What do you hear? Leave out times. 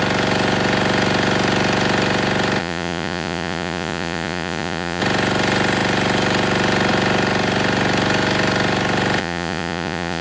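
Denyo DA-2405 portable diesel generator's single-cylinder engine running steadily under about 1.46 kW of heater load, burning diesel emulsified with 20% water.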